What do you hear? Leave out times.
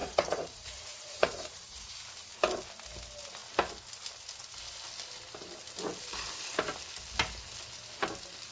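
Egg-battered patties sizzling in oil on a flat griddle, with a metal turner clicking and scraping against the pan again and again as they are flipped.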